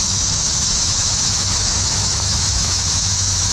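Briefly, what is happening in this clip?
A steady, high-pitched chorus of insects, unbroken throughout, with a low rumble underneath.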